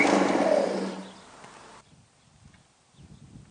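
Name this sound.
extension cable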